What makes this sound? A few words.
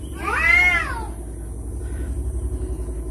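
cat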